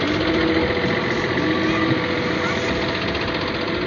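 Ashok Leyland 5525 AU truck's diesel engine idling steadily.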